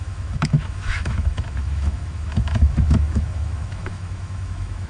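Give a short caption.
Scattered computer mouse clicks and slow keyboard keystrokes, a few sharp clicks spaced irregularly, over a steady low rumble.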